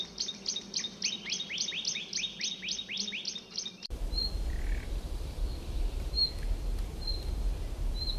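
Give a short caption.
Nature ambience that changes with each scene cut.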